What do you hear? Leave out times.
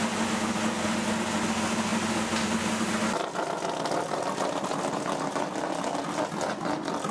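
Corvette C6.R race car's V8 engine idling with a steady, loud note.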